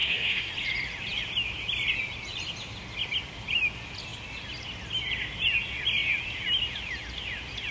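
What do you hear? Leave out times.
Many songbirds chirping and singing at once in a continuous chorus of quick, high, downward-sweeping notes, over a faint steady low hum.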